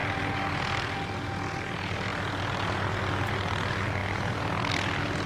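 Aircraft engine droning steadily, with a constant low hum under it; it cuts off abruptly.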